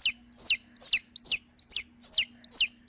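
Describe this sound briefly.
Nestling birds begging.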